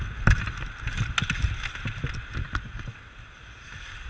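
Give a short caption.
Ice hockey skate blades scraping and carving the ice in strides, with sharp clacks of a hockey stick on the puck and ice, heard close up from a camera worn by the skater.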